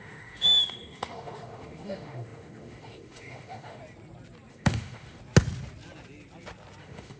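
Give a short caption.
Volleyball rally.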